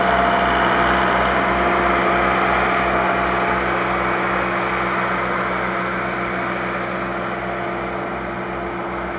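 Farm tractor engine running steadily as the tractor drives off through deep snow, slowly fading as it moves away.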